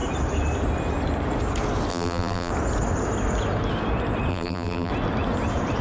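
Steady outdoor background noise, with a small bird calling a quick series of short, repeated chirps in the second half. A single sharp click comes just after the start.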